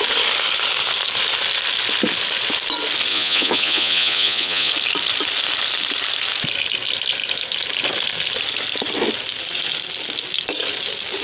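Vegetables sizzling in hot oil in a wok as they are scooped out with a metal spatula, with scattered clicks and scrapes of the spatula against the wok and a steel plate. The vegetables are lightly fried and being taken off the oil.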